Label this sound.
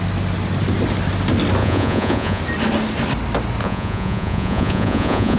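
bulldozer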